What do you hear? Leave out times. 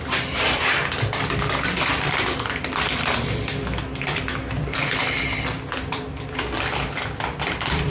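European hornet on a windowpane, its wings and body rattling against the glass and plastic frame in fast, irregular clicks, over a faint steady low hum.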